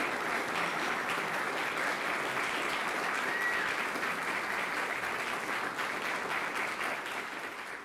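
Audience applauding steadily, a dense patter of many hands clapping that fades out near the end.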